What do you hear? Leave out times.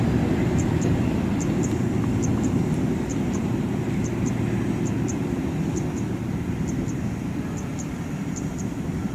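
Diesel locomotive hauling a passenger train, its engine drone and the rumble of the train running steadily and fading gradually as it moves away.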